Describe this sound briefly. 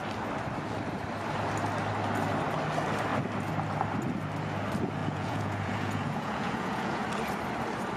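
Outdoor city ambience: steady traffic noise.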